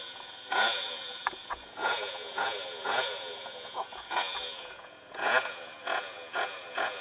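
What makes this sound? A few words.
moped engine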